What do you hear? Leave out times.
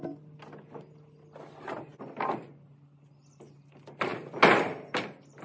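Irregular thunks and clanks of building materials and tools being handled.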